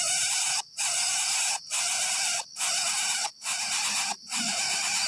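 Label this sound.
bird chick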